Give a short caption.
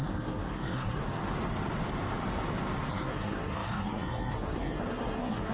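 Steady road and wind noise of a car driving at speed, heard from inside the cabin, with a heavy low rumble.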